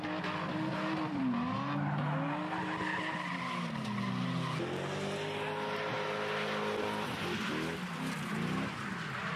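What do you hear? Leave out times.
Cars' engines revving hard while spinning donuts, with tyres squealing and screeching on the asphalt.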